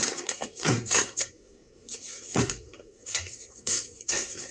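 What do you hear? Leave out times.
Plastic meal pouches crinkling and rustling as they are handled, with a few sharp clicks and knocks.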